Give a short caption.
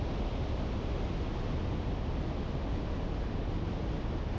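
Steady road noise of a car on the move: tyre rumble and wind, holding an even level.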